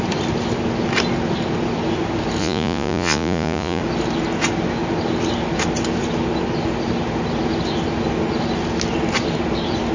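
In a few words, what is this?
sandpaper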